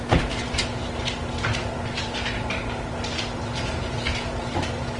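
Footsteps in sandals walking away, about two steps a second, over a steady low hum.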